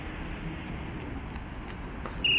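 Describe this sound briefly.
Steady road traffic on a multi-lane city avenue, a continuous rumble of passing vehicles.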